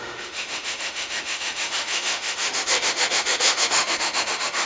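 Hand sanding with sandpaper wrapped on a wooden block, rubbed quickly back and forth over a stretcher end, about eight or nine strokes a second, starting about half a second in. The sanding levels a newly added piece of wood flush with the old veneer.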